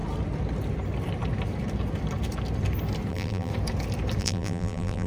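Capybaras chewing and crunching raw vegetables such as carrot strips and purple cabbage, a run of irregular crisp clicks, over a steady low rumble.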